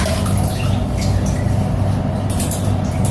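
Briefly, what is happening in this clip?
Water dripping and splashing as a metal puja utensil is rinsed of its Pitambari scouring paste after scrubbing, with scattered short splashes and knocks over a steady low hum.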